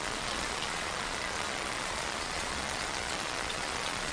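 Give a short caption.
Steady rain falling: an even hiss with scattered ticks of single drops.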